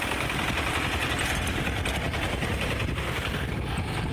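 Single-cylinder diesel engine of a two-wheel walking tractor running steadily at close range, with an even, rapid low chugging.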